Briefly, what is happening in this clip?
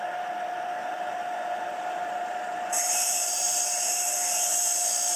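Lincoln electric bench grinder running with a steady whine.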